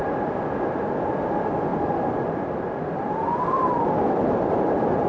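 Wind blowing through a cavern: a steady rush with a thin whistling tone that rises and falls in pitch once, about two and a half to three and a half seconds in.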